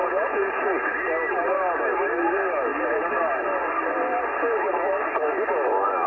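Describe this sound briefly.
Many single-sideband voices calling over one another through a transceiver's speaker on 27.385 MHz lower sideband: a CB skip pileup of distant European stations. It is a steady, thin, muddled radio babble with no gaps, the voices too jumbled to make out.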